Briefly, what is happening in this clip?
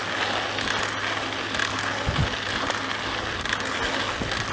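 Mountain bike rolling along a dirt track: a steady crunch and hiss of the tyres on the loose, sandy surface, with the frame and parts rattling in a constant patter of small clicks.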